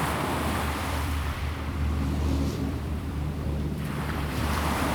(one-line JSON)
{"title": "台1線, Fangshan Township, Pingtung County - Wave crash", "date": "2018-04-24 10:19:00", "description": "On the beach, traffic sound, Sound of the waves, Wave crash\nZoom H2N MS+ XY", "latitude": "22.24", "longitude": "120.67", "altitude": "2", "timezone": "Asia/Taipei"}